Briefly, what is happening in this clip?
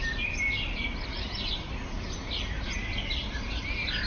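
A dense chorus of small songbirds chirping and singing, many short high calls overlapping without a break, over a low steady rumble.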